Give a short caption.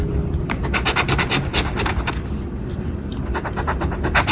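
Coin scraping the coating off a $2 paper scratch-off lottery ticket: fast, fine scratching in runs with a few short pauses. The coating is rough and takes hard scratching.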